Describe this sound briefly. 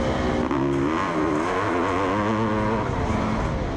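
Honda CR500 motocross bike's 491 cc two-stroke single-cylinder engine, heard from on the bike, revving up hard and falling off again and again as it is ridden around a dirt track.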